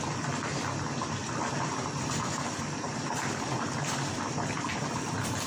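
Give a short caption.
Raw mango strips boiling in water in a stainless steel saucepan: the steady bubbling of a rolling boil, with scattered small pops.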